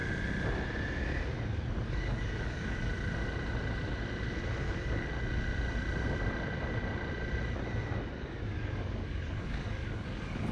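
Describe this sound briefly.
Honda CRF motorcycle being ridden at a steady pace, the engine running under a heavy rumble of road noise, with a steady high whine that drops out briefly a few times.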